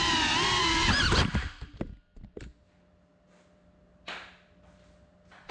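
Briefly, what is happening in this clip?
FPV quadcopter's motors and propellers whining, the pitch rising and falling with throttle.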